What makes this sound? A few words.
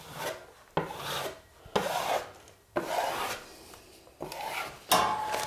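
drywall knife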